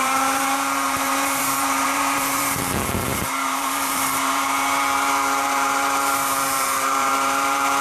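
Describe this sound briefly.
Homemade PVC-pipe hand sander's 775 DC motor switched on, spinning up quickly to a steady whine.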